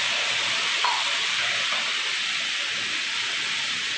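Milk sizzling as it hits a hot pan of grated beetroot fried in ghee: a steady hiss that slowly eases off, with a brief tick about a second in.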